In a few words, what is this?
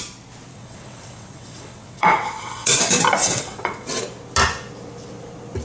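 spoon and pan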